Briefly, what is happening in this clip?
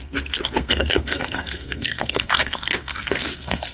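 A person chewing and crunching food close to the microphone, with dense crackly bites and chews all through.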